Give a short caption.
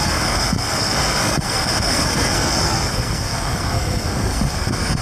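Small waves washing up on a sandy beach.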